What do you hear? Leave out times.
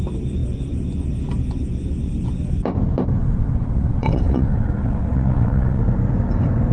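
Sharp metal-on-metal taps of a hammer on a steel punch, knocking a 6204 bearing off a Yamaha Aerox's primary drive gear shaft.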